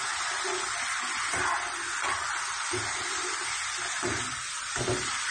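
A spatula scraping and knocking against a metal kadai as chicken pieces are stirred in hot oil, a handful of irregular strokes over a steady frying sizzle.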